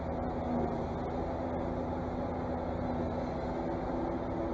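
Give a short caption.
Claas Jaguar self-propelled forage harvester running steadily while chopping haylage: a constant machine drone with a held low tone.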